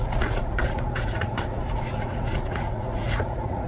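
A deck of tarot cards being shuffled and handled in the hands: soft sliding of cards against each other with a few light card flicks, the sharpest about a second in and near the end.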